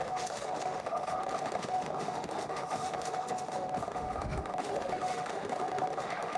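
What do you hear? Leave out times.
A steady buzzing drone holding two tones, one stronger than the other, over a fluttering texture.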